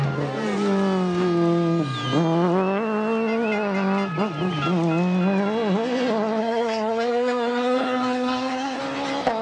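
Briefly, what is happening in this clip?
Historic rally cars' engines revving hard through a corner, the pitch climbing and dropping again and again with the gear changes as car after car goes through.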